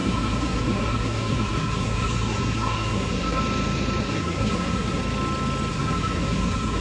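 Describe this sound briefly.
Level-crossing warning signal sounding a steady two-note tone while the barriers are down, over a steady low rumble.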